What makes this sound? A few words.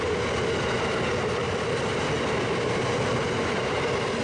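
train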